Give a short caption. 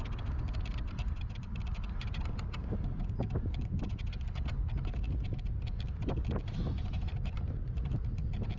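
Wind noise on the microphone of a moving bicycle.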